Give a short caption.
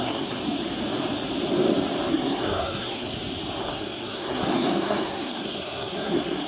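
Jet noise from a Beriev Be-200 amphibious firefighting plane's two turbofan engines as it flies past low: a steady rushing sound that swells and eases several times.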